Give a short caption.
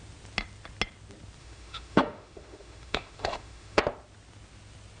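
Beer poured from a bottle into a glass mug.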